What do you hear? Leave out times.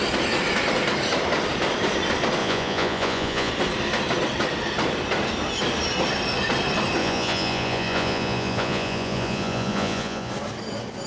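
R142 subway train pulling into an elevated station, its wheels rumbling and clattering on the rails with intermittent wheel squeal.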